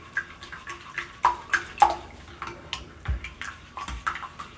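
Whisk beating a runny egg-and-cream batter in a glass baking dish: quick, irregular wet splashes and clicks, about three a second.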